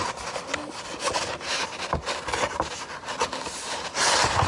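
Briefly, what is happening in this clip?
Picture book's paper pages being handled and turned.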